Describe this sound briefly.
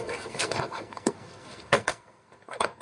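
Shoe organizer panels being handled as their lock tabs are lifted: a string of sharp clicks and knocks.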